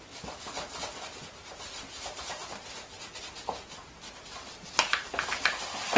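Sifted wheat flour pouring from a paper bag into a plastic mixing bowl: a faint soft hiss with small ticks. Near the end the paper flour bag rustles and crinkles, much louder, as it is handled.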